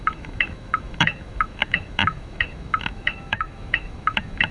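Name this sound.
marching drums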